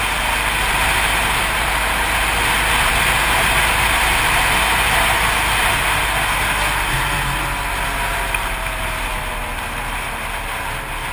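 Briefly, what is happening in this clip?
Yamaha TT600RE single-cylinder motorcycle engine running under way, mixed with steady wind rush on an onboard camera microphone.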